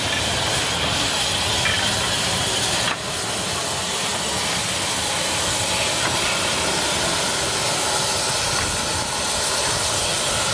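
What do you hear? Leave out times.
Steady hiss of steam escaping from a steam tank locomotive, London Transport's L150, as it works along the line.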